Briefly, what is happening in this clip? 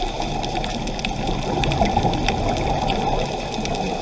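Steady underwater wash of water noise picked up by a diving camera in its waterproof housing, strongest in the low range and even in level throughout.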